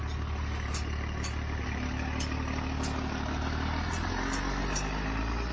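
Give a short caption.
Mercedes-Benz 1620 truck's diesel engine through a straight-through exhaust, pulling away and working up through the gears: the pitch climbs in each gear and drops back at each shift.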